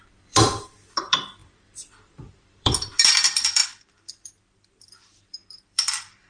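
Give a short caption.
Metal chainsaw-shaped keychain bottle openers clinking in the hands and prying crown caps off two glass beer bottles: a series of separate sharp clicks and knocks with short rustles between them, the caps popping off and dropping onto the counter.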